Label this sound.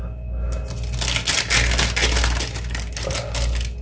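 paper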